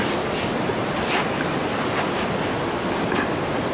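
A few faint, soft rustles of a makeup sponge rubbed over the skin of the face in circular strokes, over steady room hiss.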